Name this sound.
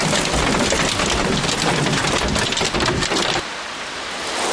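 hail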